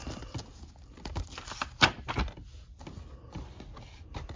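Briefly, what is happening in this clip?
Blue plastic Blu-ray case being handled and opened: a run of sharp plastic clicks and rustles.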